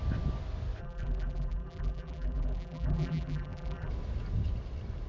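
Mallard ducks quacking in short calls, over a steady low rumble of wind on the microphone.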